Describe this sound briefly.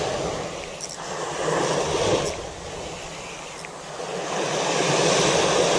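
Small waves breaking and washing up onto a sandy beach.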